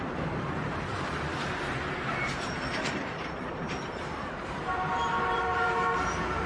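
Steady background noise of a busy public waiting hall, with a multi-note horn sounding steadily for about a second and a half, about five seconds in.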